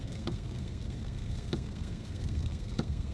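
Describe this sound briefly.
Heavy rain beating on a car as it drives through a storm, over a steady low road-and-wind rumble.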